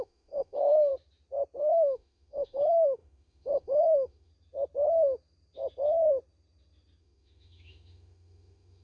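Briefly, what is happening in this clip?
Spotted dove cooing.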